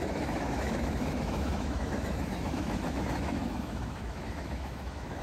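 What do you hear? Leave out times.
Diesel-electric freight locomotives of a Union Pacific manifest train passing close by, engines rumbling loudly and wheels clacking over the rail.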